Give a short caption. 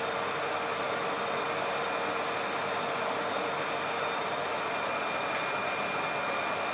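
Vacuum cleaner running steadily.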